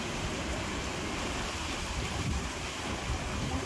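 Steady wind noise and ocean surf: an even hiss with a low rumble underneath.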